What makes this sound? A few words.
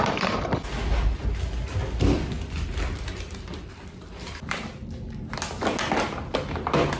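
packaging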